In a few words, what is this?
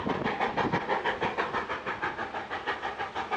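steam locomotive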